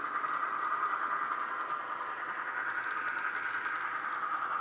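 DCC sound decoder in an Austrains X-46 model Australian diesel locomotive playing a diesel engine running steadily, heard through the model's small onboard speaker. The sound is thin, with little bass.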